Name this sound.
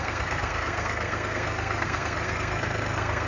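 engine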